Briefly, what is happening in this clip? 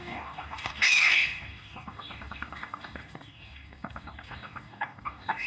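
Hen clucking in runs of rapid, evenly spaced clucks.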